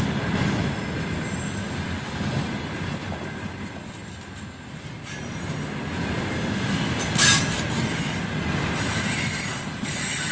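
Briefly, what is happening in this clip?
Container freight train of loaded flatcars rolling past at close range, wheels rumbling on the rails with a steady high-pitched wheel squeal.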